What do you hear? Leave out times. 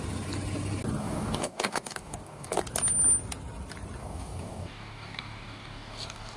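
A car tyre rolling slowly over objects on gravelly asphalt, crushing them one after another.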